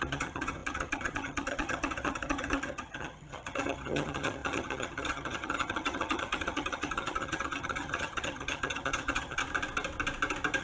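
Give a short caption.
Small wire whisk beating gravy mix in a plastic measuring jug: a fast, steady clatter of the wires against the plastic sides.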